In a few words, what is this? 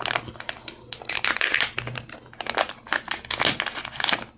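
plastic bag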